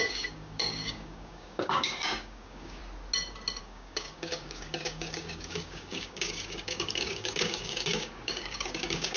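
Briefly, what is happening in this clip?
Wire whisk clinking against a glass mixing bowl as egg yolk is worked into waffle batter.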